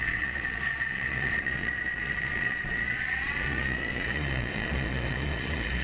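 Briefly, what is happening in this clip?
Slow Stick model plane's electric motor and propeller running under power.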